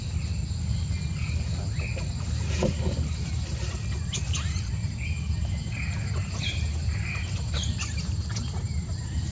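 Outdoor insect drone, a steady high thin whine, with scattered short bird-like chirps and a few sharp clicks over a low steady rumble; the whine stops suddenly at the very end.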